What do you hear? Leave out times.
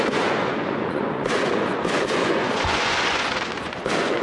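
Aerial fireworks display: shells burst in quick succession, one bang after another.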